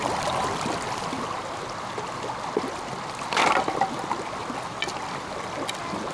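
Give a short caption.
Stream running steadily.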